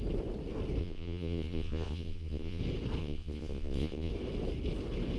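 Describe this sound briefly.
Wind buffeting the microphone of a helmet-mounted camera during a fast mountain-bike descent on a Specialized Enduro, a loud steady rumble with tyre and frame rattle from the dirt trail mixed in.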